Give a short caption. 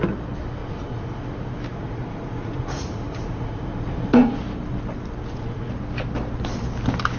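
Food handling at a waffle counter.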